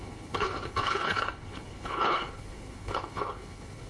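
Light handling noises on a workbench as small gun parts and cleaning supplies are moved: a few soft clicks and taps, a short rustle about a second in, a louder scrape just past two seconds, and a couple more clicks near the end.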